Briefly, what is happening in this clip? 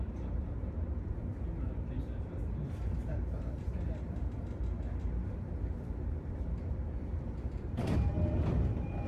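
Steady low rumble of a commuter train heard from inside the passenger car.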